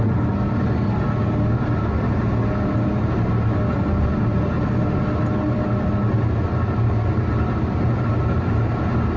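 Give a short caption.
Diesel engine of a John Deere 909 KH feller buncher running steadily, heard from inside its cab.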